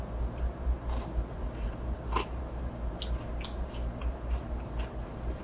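A person chewing boneless chicken wings, with scattered soft mouth clicks and ticks, over a low, evenly pulsing hum.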